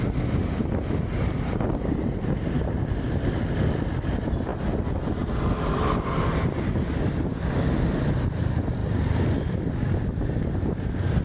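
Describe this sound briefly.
Steady rumble of wind buffeting the microphone, mixed with vehicle engine and road noise.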